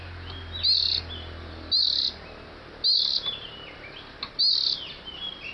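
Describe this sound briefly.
Oriental magpie-robin calling.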